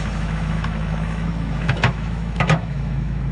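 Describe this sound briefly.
Yanmar ViO80 excavator's diesel engine running steadily while it grades soil with a wide levelling bucket. Occasional sharp knocks come from the bucket and boom.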